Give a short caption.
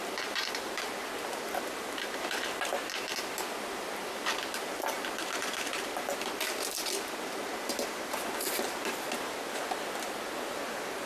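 Small scattered clicks and taps of screwdrivers and screws as the screws are taken out of the plastic underside of an HP laptop.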